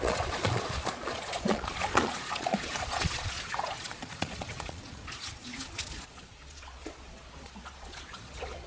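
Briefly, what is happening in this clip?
A spaniel wading through shallow creek water, its legs splashing and sloshing in irregular strokes.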